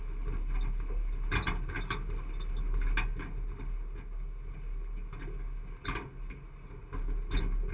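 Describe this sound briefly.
Jeep driving slowly over a rocky trail, heard from a camera mounted on its front: a low steady rumble with frequent knocks and rattles as it jolts over the rocks.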